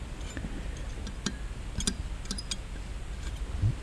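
A few faint, irregularly spaced clicks of a brass pick catching against a stuck spool valve and its bore in an automatic transmission valve body.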